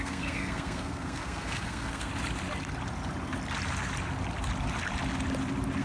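Steady low wind rumble on the microphone at the open water's edge, with a faint wash of small waves.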